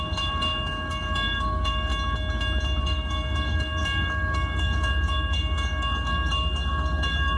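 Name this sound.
crossing bell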